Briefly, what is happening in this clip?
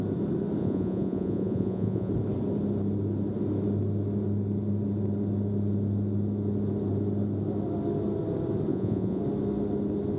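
Cabin noise of a Bombardier Dash-8 Q400 turboprop at take-off power during the take-off roll and lift-off: a steady propeller drone with a low hum and its octave above, over dense engine and airflow noise.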